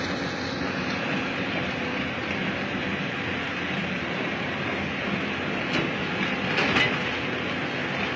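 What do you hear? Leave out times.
Excavator-mounted rotary drum cutter grinding into rock: a loud, steady, rattling grind over a low machine hum.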